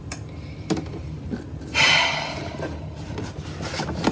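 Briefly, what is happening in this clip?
Cardboard box being handled and opened by hand.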